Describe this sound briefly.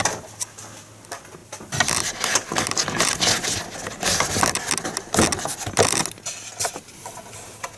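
Plastic engine cover being worked down onto its mounting posts, its rubber grommets pressed over the posts: irregular rubbing, scraping and sharp plastic knocks and clicks.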